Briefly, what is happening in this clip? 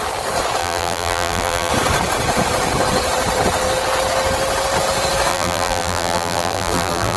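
Steady vehicle noise while riding, with wind rumbling on the microphone.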